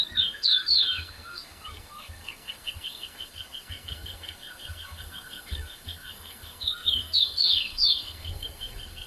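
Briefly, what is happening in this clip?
Birds calling in scrubland over a cicada's steady high buzz.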